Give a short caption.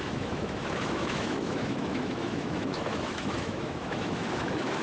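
Wind buffeting the microphone over open sea.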